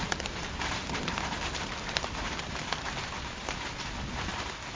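Steady rainfall, with many individual drops ticking close by over an even hiss and a weakening low rumble of thunder underneath.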